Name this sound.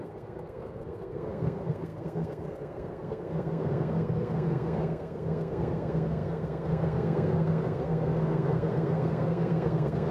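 jet airliner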